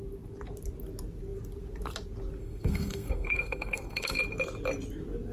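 A tall glass of iced coffee clinking as it is stirred: a quick run of light clinks with a short ring, starting a little over two seconds in. Before that, only faint small ticks.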